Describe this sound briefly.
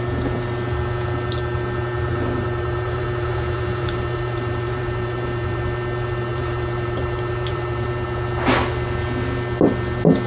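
Eating and dish-handling sounds over a steady hum.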